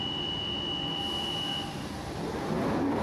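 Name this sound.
train doors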